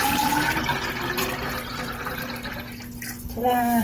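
Liquid ceramic glaze poured from a tub into a plastic graduated cylinder, filling it for a specific-gravity measurement. The pour is loudest at the start and trails off over about three seconds.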